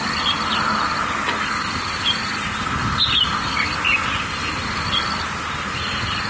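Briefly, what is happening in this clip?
Outdoor birds chirping.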